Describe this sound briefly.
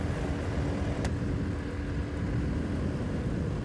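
Motorcycle engine running while riding.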